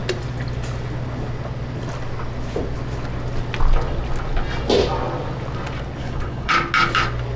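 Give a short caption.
Kitchen work: dishes and utensils clinking and clattering, with some liquid being handled, over a steady hum.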